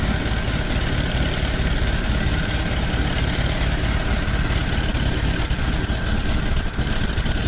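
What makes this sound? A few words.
boat engine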